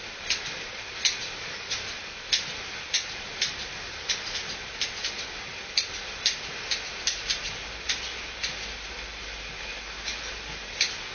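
Grooming scissors snipping the fur on a dog's front paw: short, sharp snips at an uneven pace of about two a second.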